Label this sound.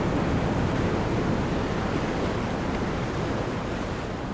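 ocean waves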